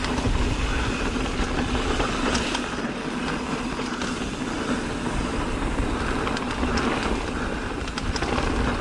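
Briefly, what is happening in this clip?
Riding noise of a mountain bike on a rough downhill trail.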